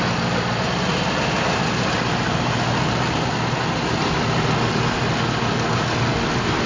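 John Deere tractor engine running steadily at about 1600 rpm, pulling a John Deere round baler whose pickup and bale chamber are running as it gathers hay.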